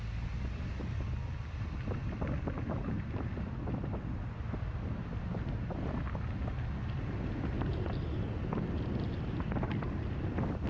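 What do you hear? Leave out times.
Wind buffeting the microphone of a camera on a moving car, with steady low road rumble.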